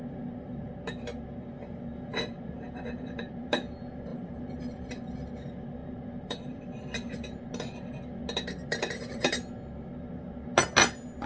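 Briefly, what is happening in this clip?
A metal table knife clinking and tapping against a ceramic dish and metal cat food cans in scattered sharp clinks.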